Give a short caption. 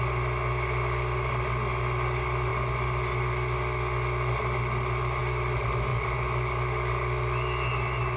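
OL49 steam locomotive standing with steam up, giving a steady hum with several steady tones over a continuous hiss.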